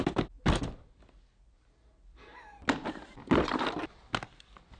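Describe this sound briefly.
Things being handled and dropped into an open hard plastic equipment case.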